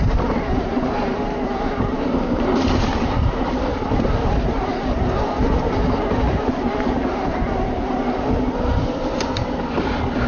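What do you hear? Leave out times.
Specialized Turbo Levo e-bike's mid-drive motor whining steadily under pedal assist, its pitch wavering slightly with cadence. Frequent low knocks and rumble come from the tyres over the stony trail.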